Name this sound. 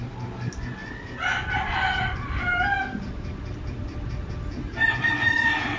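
rooster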